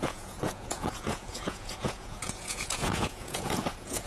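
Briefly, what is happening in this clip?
A person biting and chewing chunks of refrozen shaved ice close to the microphone.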